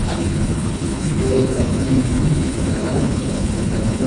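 Steady low rumble of a large hall's room noise with faint indistinct voices.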